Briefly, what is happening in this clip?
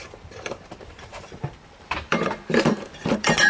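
Knocks, clicks and rustling as things are moved and handled inside a camper van.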